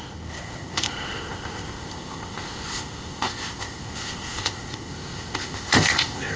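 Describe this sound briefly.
Hand tools and plastic trim being worked in a car's engine bay: scattered light clicks and knocks from a screwdriver and ratchet on the plastic fuel-rail cover.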